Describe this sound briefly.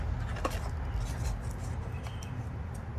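Hands handling and pressing glued kraft paper and card pieces together: faint paper rustles and a few light taps, over a steady low hum.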